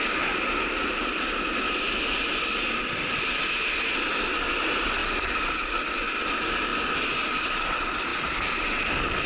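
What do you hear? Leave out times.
Steady loud rush of wind on the microphone while snowkiting over slushy, icy spring snow, with a faint steady whine riding over the noise.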